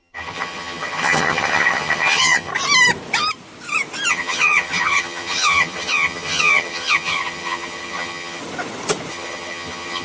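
An animal crying out over and over in a rapid run of short, bending calls, about two a second, that thins out and stops a few seconds before the end.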